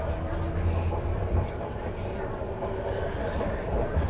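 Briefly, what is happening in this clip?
Motor car of a CNR Changchun-built MTR C-train.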